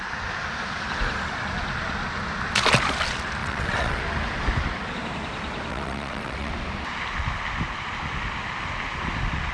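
Wind buffeting the microphone in a steady, gusting rush with a low rumble, and one short sharp sound about three seconds in.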